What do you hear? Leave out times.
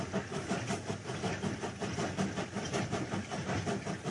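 Railway track-laying machine running, a steady, unbroken mechanical noise.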